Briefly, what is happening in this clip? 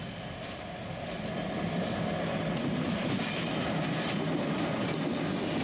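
Trains running past close by.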